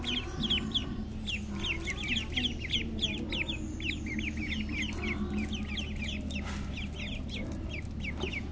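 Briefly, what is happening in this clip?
Ducklings peeping continuously: a rapid, overlapping stream of short high-pitched peeps from several birds at once.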